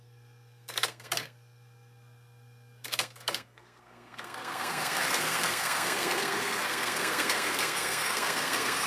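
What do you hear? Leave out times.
An O27 tinplate toy train runs past on the track loop.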